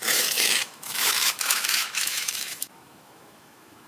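Crinkling and tearing of the protective wrapping on a new laptop as it is pulled off and crumpled, in three rustling stretches that stop about three seconds in.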